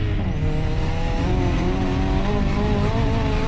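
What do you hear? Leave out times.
Swapped Audi S3 1.8-litre turbo four-cylinder in a VW Lupo GTI accelerating hard, heard from inside the cabin.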